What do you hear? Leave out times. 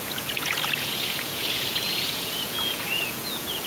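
Calm sea gently lapping at the shore with a steady low wash.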